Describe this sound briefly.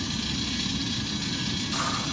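Steady turbine whine over a low rumble from the parked Airbus A319 running at the gate.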